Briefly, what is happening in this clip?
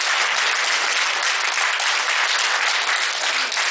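Audience applauding steadily, many hands clapping at once, greeting a finalist whose name has just been called.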